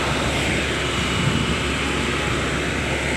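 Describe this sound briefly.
Diesel engine of a mobile boat hoist (travel lift) running steadily with a deep, even drone while it holds a fishing boat in its slings, with a few short knocks here and there.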